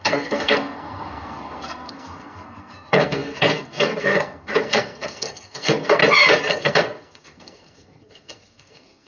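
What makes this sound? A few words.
charcoal lighter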